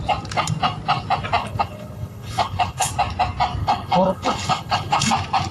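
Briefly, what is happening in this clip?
Domestic chickens giving rapid, repeated alarm clucks, frightened by a monitor lizard close by.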